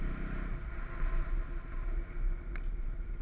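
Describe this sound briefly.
Enduro motorcycle engine running as the bike is ridden along a rutted trail, the engine note rising and falling with the throttle several times, with scattered knocks and clatter from the bike over the ground.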